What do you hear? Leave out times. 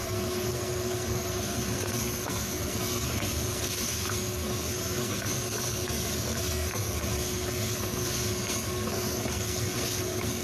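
Wooden spatula stirring minced meat and onions in a frying pan, knocking against the pan now and then.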